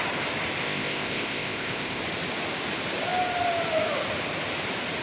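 Waterfall pouring down a rock face onto wet rock: a steady, dense rushing of falling water.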